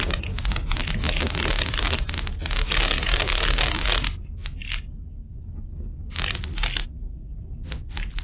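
Car driving slowly over a rough unpaved dirt road, heard through the dashcam mic inside the cabin: a steady low rumble, with a long stretch of gravel crunching and scraping under the tyres in the first half and a few short crunches later.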